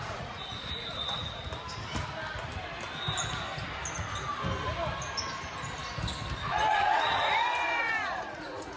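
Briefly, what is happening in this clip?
Volleyballs being struck and bouncing on a hardwood gym floor in a large echoing hall.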